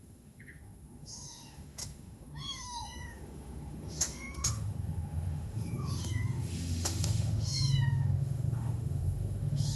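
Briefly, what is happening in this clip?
Kittens meowing over and over in short, high calls that rise and fall in pitch.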